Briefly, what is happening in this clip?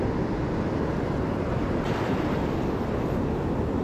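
Surf washing up and back over the sand in a steady loud rush, with wind buffeting the microphone.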